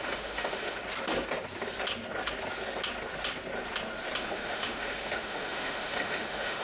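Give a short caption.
Bicycle drivetrain running on a Wahoo KICKR CORE direct-drive smart trainer as the rider builds up to about 20 mph: chain and cassette whirring.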